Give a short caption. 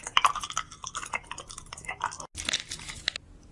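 Close-up chewing and crunching of food by a person's mouth.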